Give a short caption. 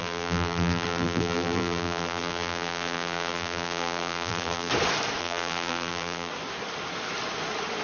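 Sea waves breaking and washing up a beach.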